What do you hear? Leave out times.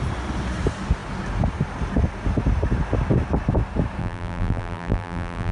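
Steady low rumble of a moving car's engine and road noise.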